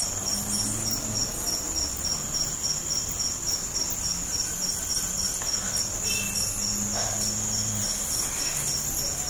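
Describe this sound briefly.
Crickets trilling at night: one continuous, high, rapidly pulsed trill, faint and unbroken.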